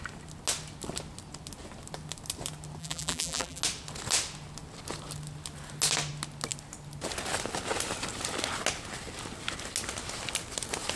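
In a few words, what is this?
campfire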